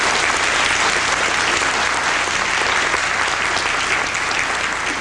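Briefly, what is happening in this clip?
Audience applauding at the close of a speech.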